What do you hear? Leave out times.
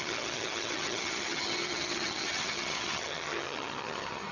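A self-serve car wash's handheld air-blower dryer running loud with a steady whine.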